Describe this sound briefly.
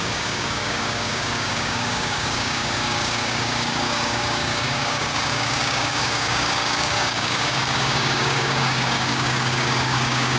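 Distant motor traffic: a steady hiss and low rumble.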